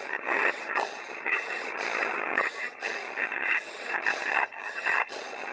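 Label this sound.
breathing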